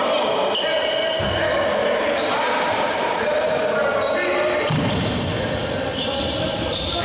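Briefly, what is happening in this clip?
Basketball game sounds echoing in a sports hall.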